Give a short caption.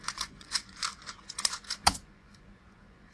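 A 30th Anniversary Rubik's Cube's plastic layers clacking and scraping as they are turned in fast bursts of finger moves, with short pauses between. The cube has only a few drops of Silk lube and still turns stiffly, like an unlubed budget cube.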